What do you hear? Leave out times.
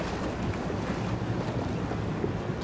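Small tour boat's motor running under way, a steady low drone, with water rushing and splashing along the hull and wind buffeting the microphone.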